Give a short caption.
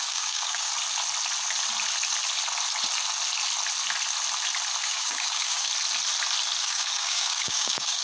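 Whole round scad (galunggong) shallow-frying in hot oil in a pan: a steady sizzle of spitting oil.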